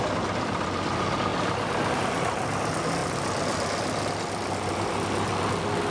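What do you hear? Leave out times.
A line of vintage tractors, a John Deere and a Massey Ferguson among them, driving past one after another, their engines running steadily with a slight swell and fade as each one goes by.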